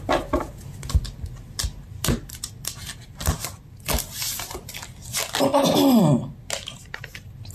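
A deck of tarot cards being shuffled and cut by hand: a scattered run of short, sharp flicks and clicks of card stock, with cards set down on a wooden table about three seconds in. A brief wordless vocal sound comes about five seconds in.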